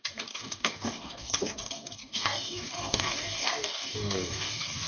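Meat sizzling in a small cast-iron skillet, with chopsticks clicking against the pan as the pieces are turned. The sizzle gets louder about two and a half seconds in.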